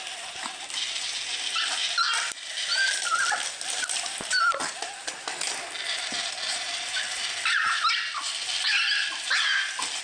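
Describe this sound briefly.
Small Yorkshire terriers barking and yipping in many short, high-pitched bursts as they attack a toy spider, with scuffling and clicks between the calls.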